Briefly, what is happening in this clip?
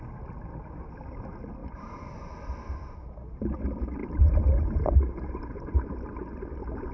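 Scuba diver breathing through a regulator underwater.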